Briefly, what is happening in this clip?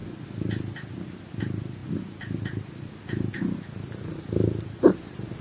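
Domestic cat purring close up, a faint low pulsing rumble that keeps on without a break.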